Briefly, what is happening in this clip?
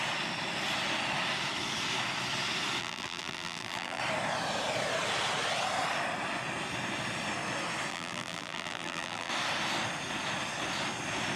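Hand-held gas torch burning with a steady hiss as its flame heats an aluminium engine crankcase for fitting bearings.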